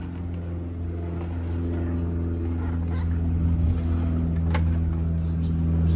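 Low, steady mechanical drone of an aerial tram's cable and running gear that grows gradually louder, with a single click about five seconds in.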